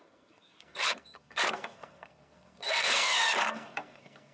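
Cordless drill running into wood as a board and solar panel bracket are fastened to a wooden fence post. Two short pulses come about a second in, then a longer run of under a second near the three-second mark, its motor whine falling in pitch.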